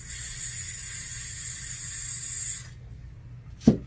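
A handheld butane torch hissing steadily, cutting off abruptly about three seconds in, followed by a single sharp click near the end.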